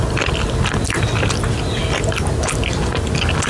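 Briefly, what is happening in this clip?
Close-up chewing of a soft green daifuku (mochi rice cake): a run of sharp mouth clicks and smacks, thickest in the first two thirds.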